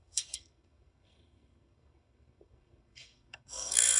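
A few faint, brief metal scrapes and clicks of a piston ring and feeler gauge in a cylinder bore. Near the end, a powered piston-ring filer's abrasive wheel starts grinding the ring's end gap, a loud, even rasp.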